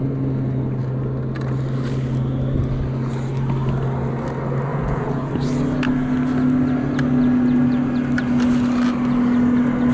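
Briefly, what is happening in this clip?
Boat motor humming steadily.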